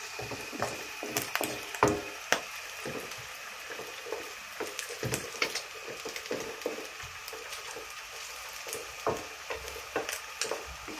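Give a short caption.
Diced yam, mushrooms and dried prawns sizzling in a metal wok, stir-fried with a wooden spatula that scrapes and clicks against the pan many times over a steady frying hiss.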